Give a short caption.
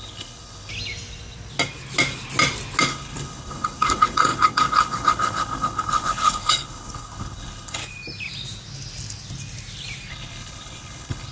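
Pizza cutter wheel cutting a soufflé omelette on a ceramic plate.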